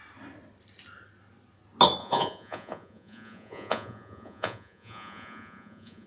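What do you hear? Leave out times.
Hands mixing a flour-and-ghee dough in a glass bowl: soft rubbing and crumbling, with a series of sharp clinks and knocks against the glass.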